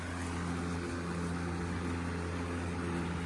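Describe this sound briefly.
Ryobi 40-volt 20-inch brushless battery push mower running while cutting grass: a steady electric motor and blade hum with a few even tones over a rushing noise.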